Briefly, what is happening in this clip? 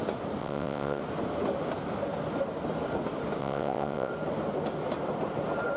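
Queensland Rail 2000 class diesel rail motor running over the track: steady wheel-on-rail rumble and clatter.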